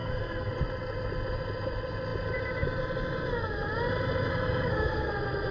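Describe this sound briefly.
Steady mechanical drone heard underwater.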